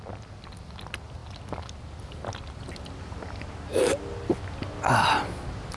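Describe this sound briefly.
Drinking from a bottle of coffee drink: a few small clicks and handling noises as the bottle is opened and raised.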